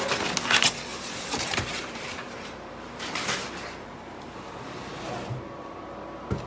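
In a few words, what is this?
packing paper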